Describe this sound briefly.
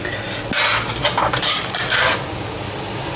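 Metal ladle stirring soup in a stainless steel pan, clinking and scraping against the pan in a string of short, irregular strokes.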